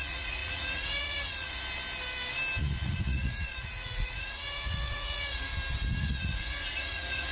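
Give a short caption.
Handheld micromotor rotary tool whining as its small abrasive wheel grinds and polishes a carved quartz stone, the pitch wavering up and down as the wheel is pressed on the work.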